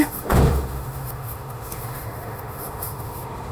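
The tailgate of a 2014 Chevrolet Silverado 1500 pickup being slammed shut: one loud metal bang just under half a second in, just after a brief hummed voice.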